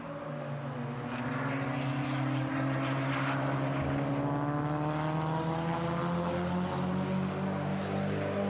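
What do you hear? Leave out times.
Sports cars accelerating hard out of a corner on a race circuit, engine pitch climbing through the gears.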